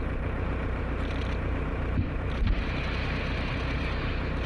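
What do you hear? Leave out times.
Engines of a convoy of heavy trucks and cars running steadily as they drive across the desert.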